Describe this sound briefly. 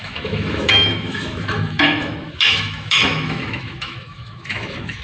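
Baby monkeys clambering on a window frame and its metal grille, making a series of about six sharp knocks and rattles.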